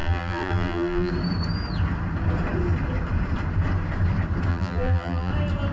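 Steady low rumble of a car's engine and tyres heard from inside the cabin as the car creeps along at walking pace. A few faint whistle-like tones sit on top, one rising and holding high about a second in.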